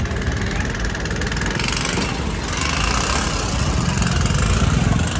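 A vehicle's engine running while on the move, with a steady rush of wind and road noise that grows slightly louder.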